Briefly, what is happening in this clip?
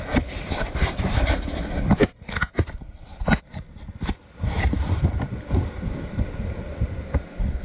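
Irregular rubbing, rustling and knocks of clothing against a body-worn camera's microphone as the wearer moves, over a steady rush of air in a paint spray booth.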